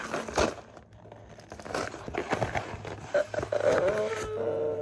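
A courier envelope being torn open by hand: irregular rustling, crinkling and tearing of packaging. A held tone lasts for about a second and a half near the end.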